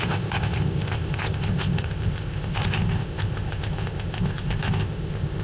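Computer keyboard being typed on, a run of irregular keystrokes as an email address is entered, over a steady low hum.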